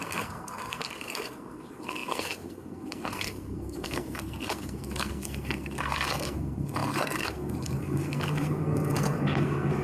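Paper towel crinkling and rubbing over a freshly spray-painted refrigerator panel under gloved hands, in irregular crackly strokes with scattered sharp clicks.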